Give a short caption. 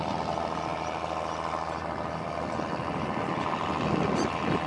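Wooden fishing boat's engine running steadily with a low hum, over the rush of water churned up at its bow.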